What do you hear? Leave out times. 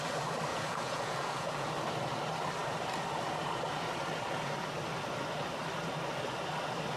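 Steady rushing and burbling of a stream, with scattered sharp clicks over it.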